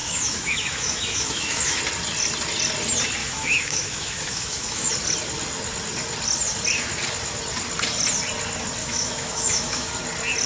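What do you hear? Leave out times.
Insects droning steadily at a high pitch.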